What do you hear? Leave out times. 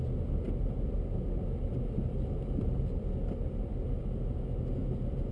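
Steady low rumble inside a car's cabin as it drives slowly along a snow-covered road, engine and tyre noise.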